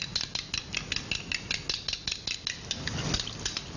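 Spoon rapidly clinking against a glass bowl, about seven quick, even taps a second, as yogurt is beaten smooth before it goes into the pan.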